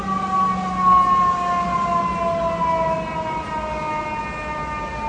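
Fire engine siren wailing, its pitch falling slowly and steadily throughout.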